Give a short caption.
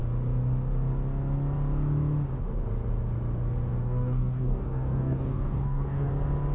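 2023 Toyota Tacoma's 2.7-litre four-cylinder engine, heard from inside the cab, pulling hard under acceleration in ECT Power mode.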